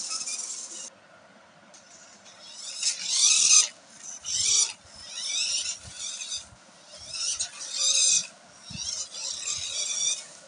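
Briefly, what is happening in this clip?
Battery-powered toy RC monster truck driving in repeated bursts across a smooth tiled floor: its small electric motor and gears whirring and its rubber tyres squealing as it speeds off and turns. A couple of sharp clicks and low rumbles come between the runs.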